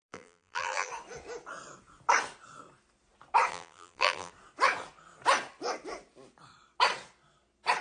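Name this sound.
dog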